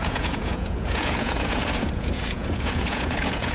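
Paper takeout bag rustling and crinkling in someone's hands as it is opened and the food inside is handled, in irregular scratchy bursts.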